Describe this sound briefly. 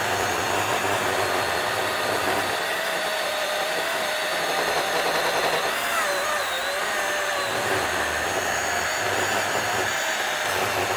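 DeWalt FlexVolt battery chainsaw fitted with a ripping chain, cutting lengthwise along the grain of a hardwood log and running steadily under load.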